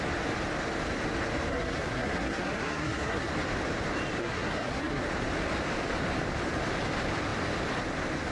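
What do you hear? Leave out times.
Motorcycle riding at speed with loud, steady wind rush over the engine, easing a little as the bike slows.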